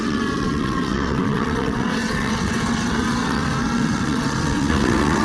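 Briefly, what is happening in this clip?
A pack of Legends race cars lapping an oval, their Yamaha motorcycle engines revving up and down as they run past in traffic.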